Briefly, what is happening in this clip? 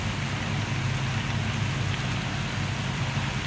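Vegetables simmering in broth in an aluminium wok on a gas burner: a steady hiss over a low, even rumble. The broth has come to the boil.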